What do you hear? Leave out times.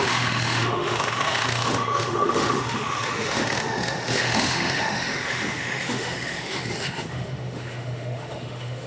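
JCB 3DX backhoe loader's diesel engine running steadily under working load as its bucket dumps soil into a tractor trolley, with scraping and rattling.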